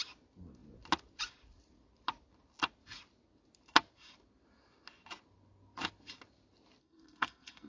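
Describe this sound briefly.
Kitchen knife slicing green chillies on a wooden chopping board.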